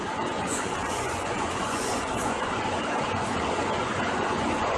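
Steady rushing air noise from a laminar-flow compounding hood's blower fan, with a few faint clicks of vials and syringes being handled.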